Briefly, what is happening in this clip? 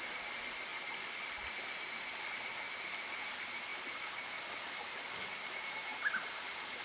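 Evening outdoor ambience: a steady high-pitched chorus of insects over a faint wash of running water.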